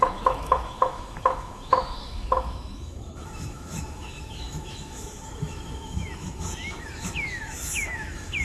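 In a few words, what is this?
water drips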